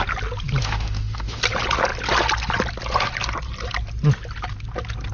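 Hands splashing and sloshing in a small hole of muddy water, with irregular wet splashes and trickles as they grope for and pull out a fish. A short vocal grunt comes near the end.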